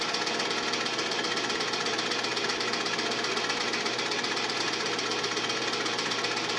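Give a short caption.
Steady mechanical clatter of a film projector running, heard on the soundtrack of a transferred silent home movie.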